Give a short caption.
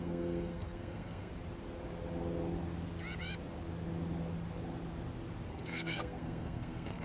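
Small songbirds calling: many short, high chips scattered throughout.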